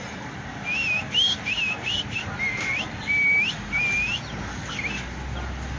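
Golinha (white-throated seedeater) giving a run of about nine short whistled call notes in quick succession, several ending in a rising flick.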